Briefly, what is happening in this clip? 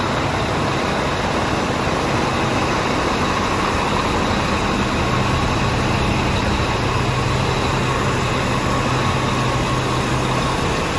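Scania R420 tractor unit's 420 hp turbocharged straight-six diesel engine idling steadily.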